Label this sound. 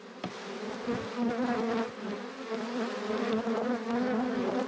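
honeybees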